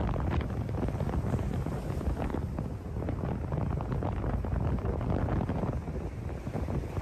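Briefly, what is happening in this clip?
Gale-force wind buffeting the microphone over heavy surf breaking and washing across the rocks of a breakwater, in uneven gusts.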